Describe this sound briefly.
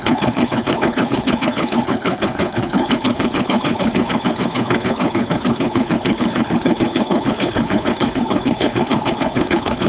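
Brother embroidery machine stitching a design, with a fast even needle rhythm over a steady motor hum whose pitch dips briefly a few times.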